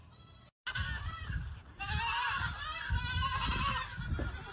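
A chorus of baby goats bleating, many high, wavering calls overlapping, loud after a brief dropout just under a second in. Dull low thumps run beneath the calls.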